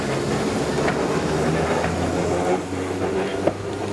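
Glasgow Corporation double-deck electric tram running past at low speed on its rails, a steady low hum with a sharp click near the end.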